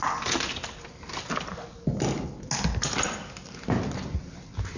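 Footsteps scuffing and knocking on a debris-strewn concrete floor, about one step a second, uneven.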